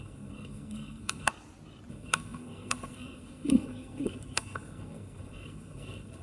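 Kittens suckling at their mother cat: faint scattered wet clicks and smacks, with a couple of short soft low sounds about three and a half seconds in.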